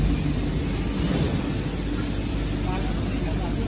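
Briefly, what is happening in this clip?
Industrial tunnel parts washer with a wire-mesh conveyor running: a steady, loud machine noise with a low hum.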